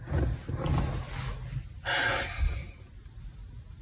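A man's faint breathing, ending about two seconds in with one louder, breathy exhale lasting about half a second.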